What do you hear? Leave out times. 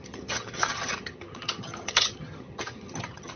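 Small plastic resealable bags being handled: light crinkling and rustling with a few sharp clicks, as rubber T-stops are worked into a bag.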